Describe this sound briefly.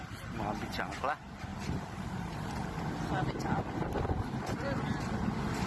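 Wind buffeting the microphone in a steady loud rumble, with bits of crew voices coming through at times.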